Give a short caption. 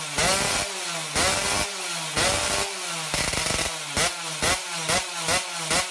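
Yamaha F1ZR underbone's 116 cc two-stroke race engine being revved.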